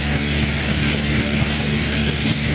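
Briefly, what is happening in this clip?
Piper Warrior's four-cylinder Lycoming engine and propeller droning steadily in cruise, heard inside the cockpit, with a steady hiss over the low hum.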